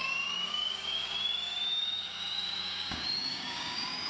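Small T62-2A1 turbine engine of a Mosquito XET helicopter spooling up on start, a loud whine rising steadily in pitch. A low hum underneath stops with a short thud about three seconds in.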